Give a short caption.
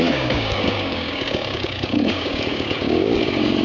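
Dirt bike engine revving hard and easing off over and over as the rider works the throttle through the trail turns.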